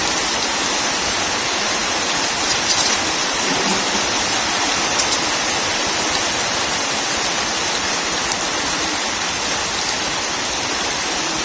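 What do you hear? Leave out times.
Steady rain falling on garden plants and wet, muddy ground, an even hiss with a few sharper drops ticking now and then.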